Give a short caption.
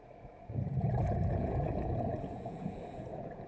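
Underwater: a steady hum.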